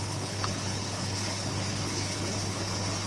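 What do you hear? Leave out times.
Steady low electrical or machine hum with an even hiss over it, unchanging throughout.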